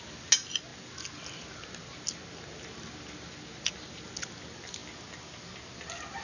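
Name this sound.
cutlery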